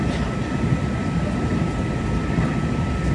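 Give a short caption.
Steady low rumble of a Taiwan Railway Tze-Chiang express passenger car running on the line, heard from inside the car, with a thin steady whine above it.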